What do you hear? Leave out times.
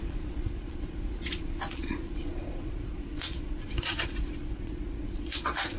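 Hands handling paper and cardstock: a scattering of soft, short clicks and rustles over near silence.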